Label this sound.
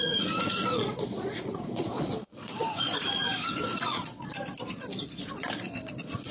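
chicken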